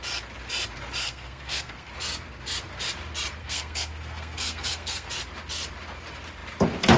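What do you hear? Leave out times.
A hand trigger spray bottle squirts cleaner onto a chrome truck grille to degrease it.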